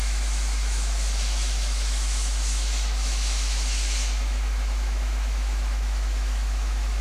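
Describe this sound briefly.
Favretto MC 2T 400 CNC grinding machine running with a steady low hum.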